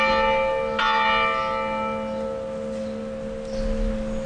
rue de Gascogne, Monferran-Savès, France - Lockdown 1 km - noon - angelus rings (church)
Recorded during first lockdown, near church
Zoom H6 capsule xy
Nice weather